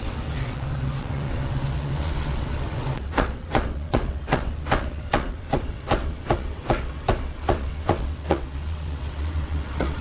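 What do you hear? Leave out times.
A meat cleaver chopping pork on a board.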